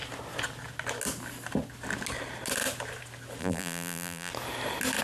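Nylon zip tie being pulled tight, its ratchet giving a quick run of fine clicks about two and a half seconds in, with scattered plastic clicks and handling around it and another short burst near the end.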